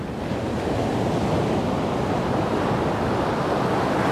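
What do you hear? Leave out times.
Wind gusting over the microphone: a rushing noise that swells and fades several times.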